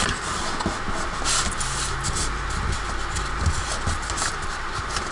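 Paper rustling and rubbing as it is folded and creased by hand, with a few light knocks and clicks of handling near the start and twice more later.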